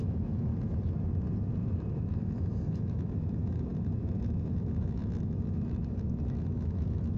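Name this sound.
jet engine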